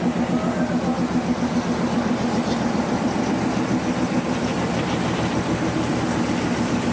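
A heavy engine running steadily, with a low hum and a fast, even pulse.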